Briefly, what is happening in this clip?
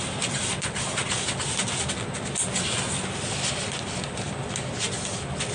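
Scissors cutting through folded newspaper.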